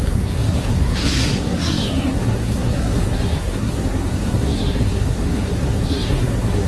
Ukraine / Vinnytsia / project Alley 12,7 / sound #2 / fishermen